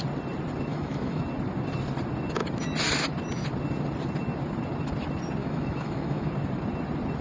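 Steady low workshop rumble, with a few short clicks and scrapes of a screwdriver or hex key on the scooter's frame. The loudest scrape comes about three seconds in.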